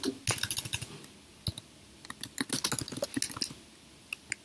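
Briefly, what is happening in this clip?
Typing on a computer keyboard: quick key clicks in short runs.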